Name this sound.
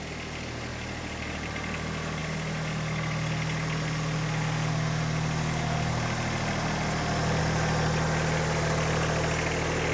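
tractor engine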